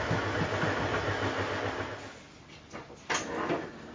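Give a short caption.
Stand food mixer's motor running steadily on slow speed, its K-beater working pastry crumbs as water is added.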